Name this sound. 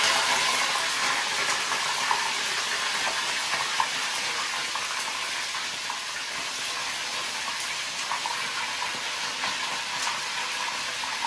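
frying meat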